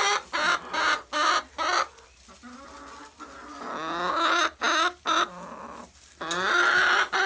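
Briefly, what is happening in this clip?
Chickens clucking and calling almost without pause.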